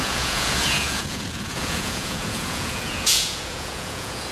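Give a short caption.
Outdoor background noise.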